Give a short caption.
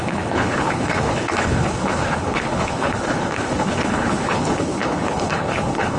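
Footsteps of a person walking on a paved road, over a steady low rustle, with a few sharper clicks.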